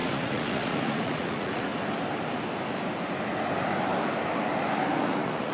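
Cars passing on a multi-lane freeway: a steady rush of tyre and road noise that swells slightly as a vehicle goes by about three and a half to four and a half seconds in.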